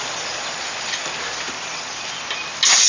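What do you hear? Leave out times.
Compressed air hissing at a truck tire's valve stem.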